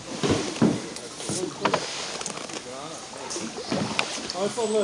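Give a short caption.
Paddling a canoe.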